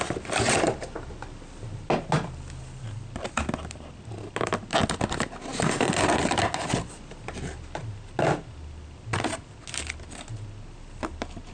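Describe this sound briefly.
Clear plastic packaging crinkling and crackling as it is handled to unpack a small diecast model airplane.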